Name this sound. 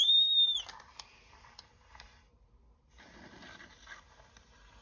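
squeal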